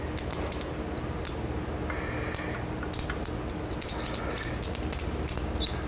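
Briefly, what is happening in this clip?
Light, irregular clicks and ticks of a retaining strap and its buckle hardware being fitted and snugged by hand around an aircraft integrated drive generator on its lift fixture, over a faint steady hum.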